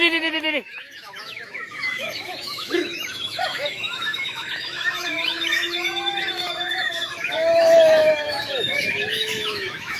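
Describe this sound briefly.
Several caged white-rumped shamas (murai batu) singing at once, a dense mix of rapid chirps, trills and whistles.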